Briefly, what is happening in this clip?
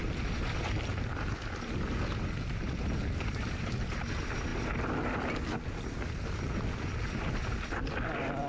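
Mountain bike rolling fast down a rocky dirt singletrack: tyres crunching over dirt and stones, and the bike and its handlebar bags rattling with each bump, under a steady rumble of wind on the helmet microphone.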